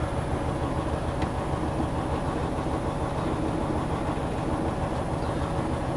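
Freightliner semi truck's diesel engine idling, heard from inside the cab: a steady, even rhythmic clatter.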